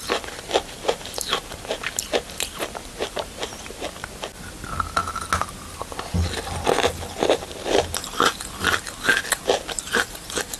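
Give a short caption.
Dry white clay being bitten and chewed.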